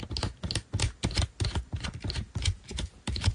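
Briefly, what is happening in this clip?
Irregular small plastic clicks and taps of a GoPro Hero 12 and its grip mount being handled, as the mounting thumbscrew is worked loose to refit the camera.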